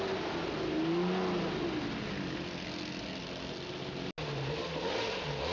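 Historic rally car engines running: one revs up and settles back down about half a second in, then after an abrupt cut another engine runs with its pitch wavering up and down.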